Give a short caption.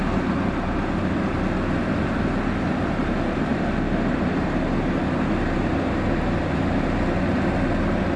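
Mitsubishi motor grader's diesel engine running steadily under load as it grades a dirt road, with a constant low hum.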